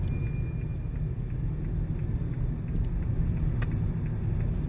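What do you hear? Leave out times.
Steady low rumble of a car's engine and tyres heard from inside the cabin, with a few brief clicks.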